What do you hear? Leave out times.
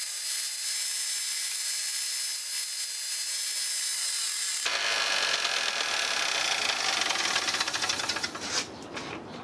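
Delta benchtop belt-and-disc sander running steadily while a small workpiece is sanded against it, trimming the piece down to fit.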